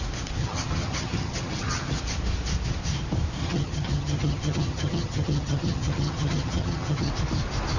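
Stainless steel massage plate (a Graston-style scraping tool) scraping along oiled skin of the lower leg in quick, repeated short strokes. The strokes grow heavier and louder from about halfway.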